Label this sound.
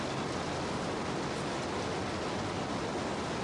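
ambient noise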